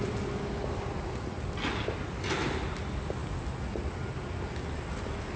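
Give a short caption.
Steady low outdoor rumble with a faint hum, from traffic or building machinery, with light footsteps of someone walking.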